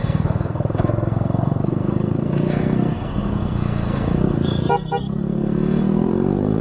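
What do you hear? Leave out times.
Motorcycle engine running under throttle.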